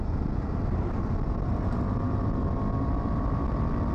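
KTM 390 Adventure's single-cylinder engine running steadily while the motorcycle is ridden, over a steady low rush of road noise.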